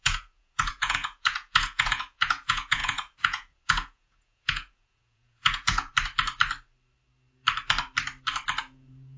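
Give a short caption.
Computer keyboard typing: quick runs of separate keystrokes in short groups with pauses between them, as an IP address, subnet mask and default router address are keyed in.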